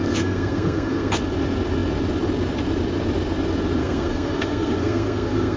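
Welding machine running between welds: a steady fan hum with a faint high whine, and two light clicks about half a second and a second in.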